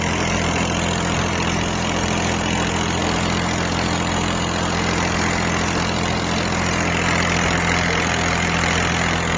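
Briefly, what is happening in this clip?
Tractor's diesel engine running steadily at constant speed, pulling a 36-cutter rotavator through the soil.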